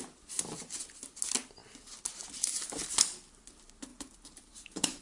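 Plastic shrink-wrap film being torn open and pulled off a box, crinkling and crackling irregularly, with a sharper crackle about five seconds in.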